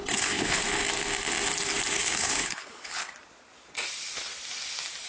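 MIG welding arc crackling for about the first two and a half seconds, over a steady hum, then cutting off. After a short gap, an even spray-like hiss with a few sharp clicks starts about four seconds in.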